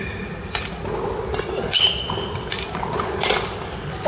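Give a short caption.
Badminton rally: sharp clicks of rackets striking the shuttlecock.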